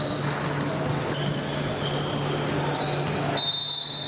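Basketball game in a large gym: sneakers squeaking on the hardwood floor and a ball bouncing, over a steady low hum. About three and a half seconds in, a short steady whistle blast sounds, and play stops.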